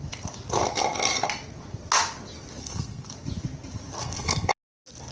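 Raw fishcake paste being pushed and kneaded by hand in a bowl, irregular soft squelching thumps as it is worked again and again to make it less sticky and chewy. One sharp click about one and a half seconds in.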